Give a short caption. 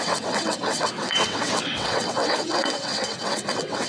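Stone pestle grinding black cardamom seeds in a stone mortar (kharal): a continuous gritty rubbing and scraping of stone on stone and crushed seed, with a couple of sharper clicks of the pestle against the bowl.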